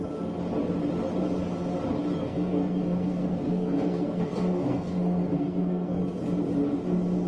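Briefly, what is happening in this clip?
Mizuma Railway electric train running along the track, heard on board: a steady low hum over rumbling wheel noise, with occasional sharp clicks of the wheels over rail joints.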